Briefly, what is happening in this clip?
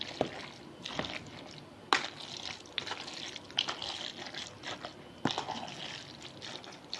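A large spoon stirring mayonnaise-dressed macaroni salad in a plastic basin: wet squishing and sloshing with irregular clicks and knocks of the spoon.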